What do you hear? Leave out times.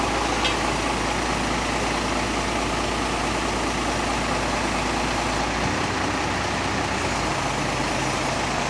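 Truck engine running steadily, driving the hydraulics of a truck-mounted knuckle-boom crane that is being worked by radio remote.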